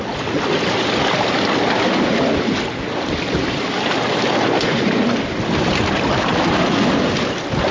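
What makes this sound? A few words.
wind and water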